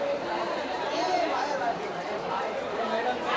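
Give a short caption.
Many voices talking over one another in a large room, with no single clear speaker: the chatter of a crowd.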